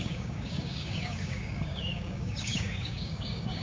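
Small birds chirping in short high calls, with a quick run of repeated notes about three seconds in, over a steady low background hum.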